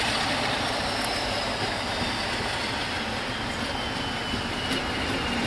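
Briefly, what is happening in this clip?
Diesel locomotive working as it hauls a train of coaches past.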